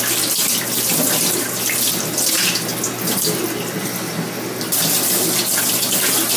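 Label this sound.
faucet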